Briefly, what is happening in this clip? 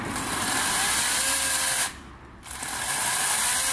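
Florabest 40-volt battery chainsaw running and cutting into green, wet branches overhead, its chain a little blunt.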